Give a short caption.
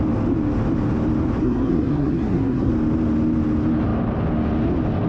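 Racing hydroplane's engine running flat out, heard from on board as a loud, steady high engine note.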